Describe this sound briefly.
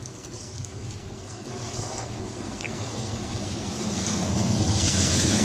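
London Overground Class 378 electric train passing close by on the third-rail DC line.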